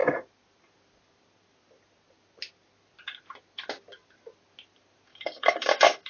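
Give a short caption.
Scattered metallic clinks and knocks as Honda MT5 gearbox gears and shafts are handled and set down during assembly.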